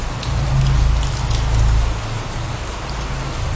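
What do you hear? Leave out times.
Steady ambient rain: an even hiss of rainfall with scattered drops ticking, over a low rumble that swells and dips.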